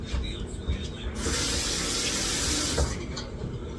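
Kitchen tap running into a sink for under two seconds, starting about one and a half seconds in and shutting off abruptly, with a few light knocks around it.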